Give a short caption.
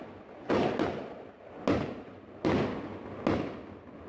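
Aerial fireworks going off in a continuous barrage.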